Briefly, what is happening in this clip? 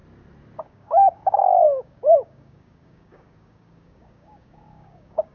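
Caged male spotted dove cooing.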